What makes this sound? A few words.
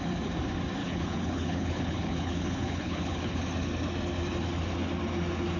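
combine harvester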